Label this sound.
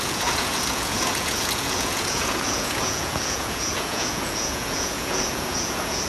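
insect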